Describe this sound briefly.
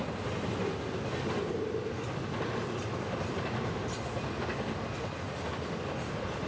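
Double-stack intermodal container train's well cars rolling past at speed: a steady, loud rumble and clatter of steel wheels on the rails.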